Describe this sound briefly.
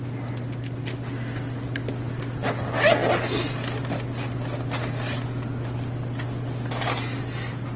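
A key turned in a small padlock gives a few light clicks.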